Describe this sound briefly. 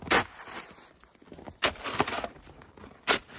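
Metal snow shovel chopping and scraping at icy packed snow.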